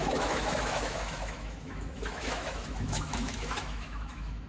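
Shallow muddy water splashing and sloshing as a person wades and gropes with hands through thick mud, with a few sharper splashes.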